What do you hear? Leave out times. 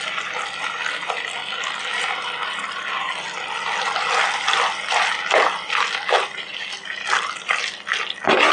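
Squid masala sizzling in a pot, with a spatula stirring and scraping against the pot now and then.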